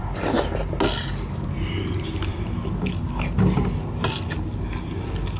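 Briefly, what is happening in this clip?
Metal spoon scraping and clinking on a stainless steel plate at irregular intervals, with chewing of milk-soaked rice between the clinks.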